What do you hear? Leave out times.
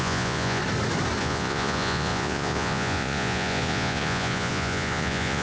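City street traffic: a stream of motor scooters and cars driving through an intersection.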